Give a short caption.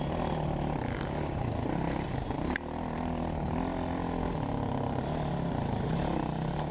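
Dirt bike engine heard close up from the rider's helmet while trail riding, its pitch rising and falling with the throttle.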